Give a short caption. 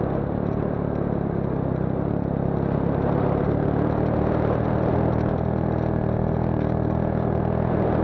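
Motorcycle engine running at a steady low speed over a rough gravel track.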